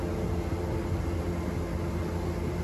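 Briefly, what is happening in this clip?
Airboat engine and propeller running steadily at speed.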